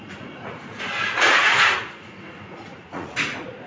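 A hand vegetable peeler scraping down the skin of a white radish: one long, loud stroke about a second in, then a few shorter strokes near the end.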